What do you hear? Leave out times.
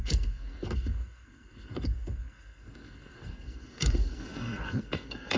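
Irregular clicks and clunks from the Citroen Dispatch's gear lever mechanism as it is worked by hand during a gear cable replacement.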